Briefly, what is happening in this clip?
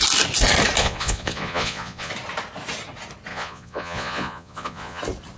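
Kitchen handling noises: a plate and a plastic cream-cheese tub being picked up and set down, and a spoon spreading cream cheese on a tortilla.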